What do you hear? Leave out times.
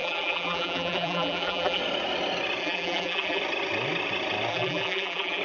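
Engine-sound unit of a radio-controlled Mercedes-Benz L911 model logging truck playing a truck engine idling steadily, just started with the transmitter's left stick while the model stands still.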